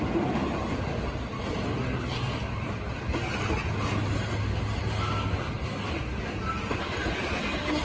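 Railroad tank cars of a freight train rolling past: a steady rumble of steel wheels on rail with faint, irregular clicks over the rail joints.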